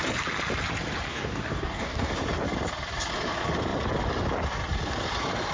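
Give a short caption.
Wind buffeting the microphone in uneven gusts over a low, steady vehicle engine rumble.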